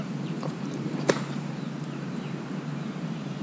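Outdoor ambience by a pond: a steady low rumble, a few faint bird chirps, and one sharp click just under one and a half seconds in.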